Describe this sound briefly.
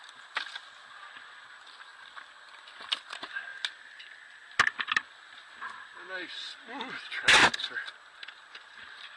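Irregular sharp cracks and knocks of small fir branches snapping and climbing gear knocking against the trunk as a tree climber moves through the canopy.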